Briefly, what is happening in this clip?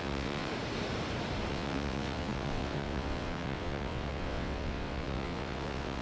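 Ocean surf breaking and washing up a sandy beach.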